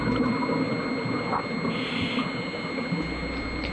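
Muffled underwater ambience recorded through a camera housing: a low, even wash of water noise with faint steady high tones.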